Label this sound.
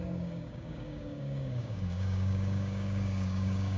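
car engine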